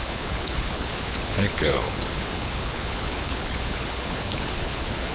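Separate computer keyboard keystrokes, about five sharp clicks spread over a few seconds, over a steady hiss.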